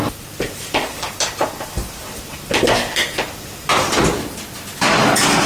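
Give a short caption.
Kitchen utensil handling: a plastic spatula scraping and knocking as sticky oat mixture is pushed from a plastic bowl into a metal loaf pan, a string of irregular short knocks and taps.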